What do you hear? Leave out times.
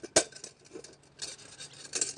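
Metal clinking and scraping as a stainless steel camping pot is handled.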